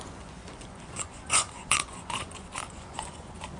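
Knife cutting a trout on a wooden cutting board: faint short scrapes and clicks, the two loudest a little before two seconds in.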